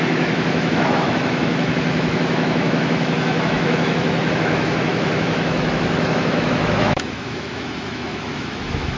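Outdoor street noise with the steady low hum of an idling motor vehicle engine. It starts abruptly just after the start and cuts off sharply near the end, leaving a quieter, even street hum.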